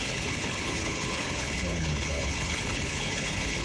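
Bolex 16mm film camera running, its clockwork drive whirring steadily with a fast, even ticking as film is pulled through the gate.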